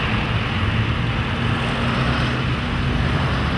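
Street traffic: cars driving past and slowing at a crosswalk, a steady rumble of engines and tyres with a faint engine hum through the middle.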